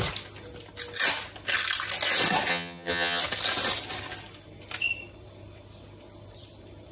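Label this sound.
plastic wrapper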